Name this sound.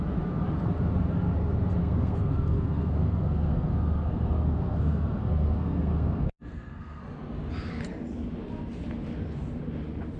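machinery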